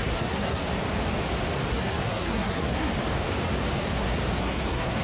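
Water discharging from a dam's gates and crashing into the river below, a steady rushing noise with the churning of the rapids downstream.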